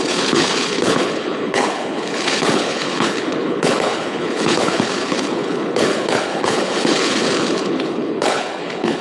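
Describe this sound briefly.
Fireworks going off in quick succession: sharp pops and bangs over steady crackling.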